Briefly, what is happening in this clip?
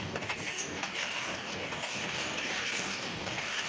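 Pakistan Railways HBU-20 diesel-electric locomotive passing close by, hauling a passenger train.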